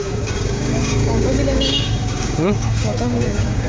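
Roadside street ambience: a steady low traffic rumble under background voices, with a brief high horn toot about two seconds in.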